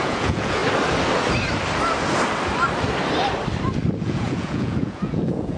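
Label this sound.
wind and waves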